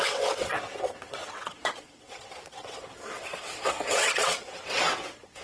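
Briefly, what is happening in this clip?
Backpack fabric rustling and scraping against a wooden table as the pack is handled and laid flat, with elastic shock cord pulled through its webbing loops. It comes as a run of short, irregular bursts.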